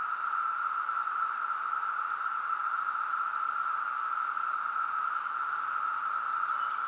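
Chorus of 17-year periodical cicadas: many males calling at once, blending into one steady, unbroken drone.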